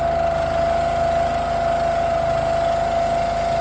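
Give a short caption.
Motorboat engine running steadily.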